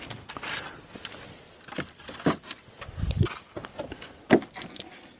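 Wooden sawmill slab offcuts being laid onto a stack, knocking against each other in scattered light clunks, with a duller thud about three seconds in and the loudest knock near the end.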